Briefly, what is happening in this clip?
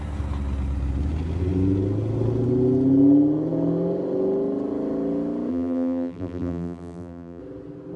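BMW E39 M5's V8 accelerating hard, its pitch climbing steeply and dropping at two upshifts.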